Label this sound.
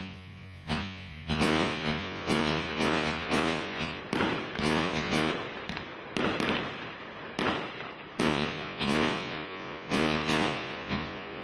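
firework cake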